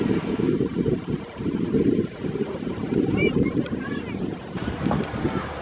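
Wind buffeting the camera microphone, a gusting rumble that rises and falls.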